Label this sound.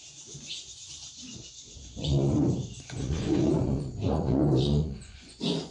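horse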